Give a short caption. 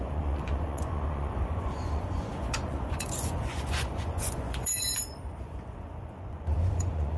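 Metal wrench clinking and scraping on the lower-unit bolts of an outboard motor as they are loosened.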